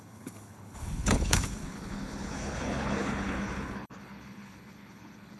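Outdoor traffic rumble, with a road vehicle swelling loudly past about a second in. A steady low hum follows and drops away suddenly.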